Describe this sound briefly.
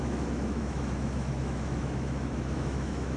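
River tour boat's engine running with a steady low hum, under a constant rush of water and wind noise on the microphone.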